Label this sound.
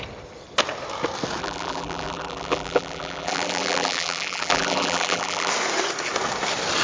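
skateboard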